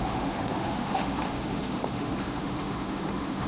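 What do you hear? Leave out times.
Coca-Cola pouring in a steady stream from a plastic bottle into a glass, fizzing and foaming as the glass fills, with scattered small ticks.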